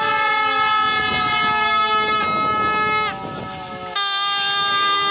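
Several horns blaring at once in overlapping long blasts, some sliding slowly down in pitch, over the noise of a marching crowd. The blasts break off about three seconds in and start again nearly a second later.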